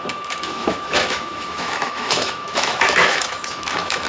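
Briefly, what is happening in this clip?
Scattered light clicks and rustles of plastic toy parts and foil being handled, over a faint steady high tone.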